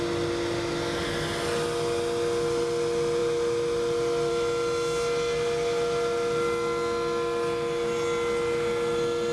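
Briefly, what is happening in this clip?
Table-mounted wood router running at speed with a steady, loud whine while a wooden handle blank is fed along the fence past the bit.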